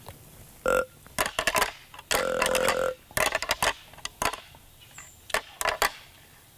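Two low, burp-like deer grunts: a short one about a second in and a longer, held one about two and a half seconds in, with scattered clicks and rustles between.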